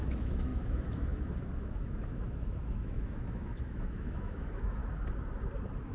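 Outdoor city street ambience: a steady low rumble, with a few faint clicks over it.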